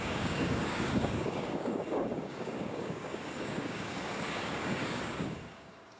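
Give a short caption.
Boeing 787 Dreamliner's jet engines running at high thrust on the runway, as on a takeoff roll.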